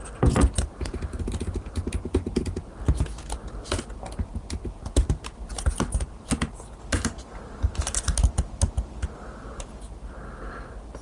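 Typing on a computer keyboard: irregular keystrokes, some in quick runs, that thin out and stop about eight and a half to nine and a half seconds in.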